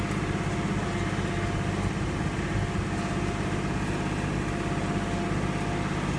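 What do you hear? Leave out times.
Ride train running steadily, heard from aboard: a low, even engine drone with rolling rumble, unchanging in pitch and level.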